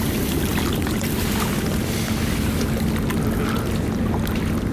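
Steady low outdoor rumble of wind and water at the bank, with a faint steady hum through the middle.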